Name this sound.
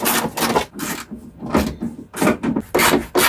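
ratchet wrench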